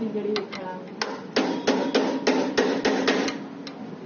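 Metal hammer blows tapping a bearing into the front suspension hub link of an LML Vespa scooter: quick repeated knocks, a few per second, with short metallic ringing, pausing briefly about half a second in and again near the end.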